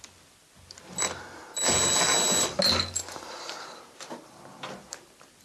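Cordless drill-driver running for about a second with a steady whine, driving a screw to fix a door latch, then a sharp click and a few light knocks.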